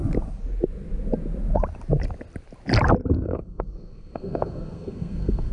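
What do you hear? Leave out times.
Muffled underwater sound of a river: a steady low rumble of moving water.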